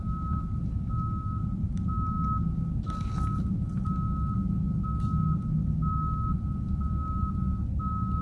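Vehicle reversing alarm beeping steadily at one pitch, about one beep a second, over a low rumble.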